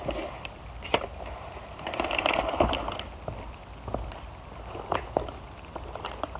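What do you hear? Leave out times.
Walk-behind broadcast spreader being pushed across grass: scattered clicks and rattles from the wheels and hopper.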